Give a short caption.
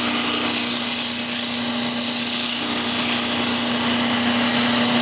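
Wood lathe spinning a hammer-handle hickory cup blank while a hand-held turning tool hollows out its inside: a continuous rough scraping of the tool cutting the hard wood over a steady hum.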